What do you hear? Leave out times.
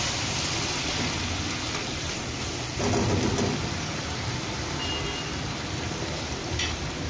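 Curd-and-spice masala paste bubbling and sizzling in oil in a steel pan, cooking down to the stage where the oil separates from the curd.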